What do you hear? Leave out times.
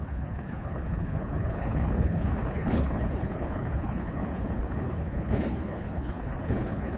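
Distant rumble of an Airbus A330 jet airliner's engines as it lands and rolls out along the runway, with a faint steady whine.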